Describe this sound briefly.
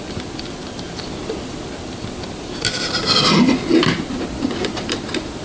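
3D-printed plastic model parts being handled and fitted together: plastic scraping and rubbing with several sharp clicks.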